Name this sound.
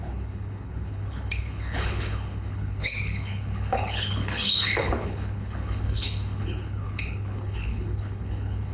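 lovebird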